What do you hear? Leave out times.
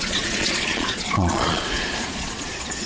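Pond water pouring steadily from a pipe outlet onto the screen of a sieve filter box, a constant splashing stream.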